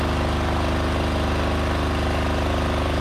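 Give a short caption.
Powerzone PDG 8700SS soundproofed air-cooled diesel generator running steadily with a constant low drone. It is under a load of about 4400 watts of lamps.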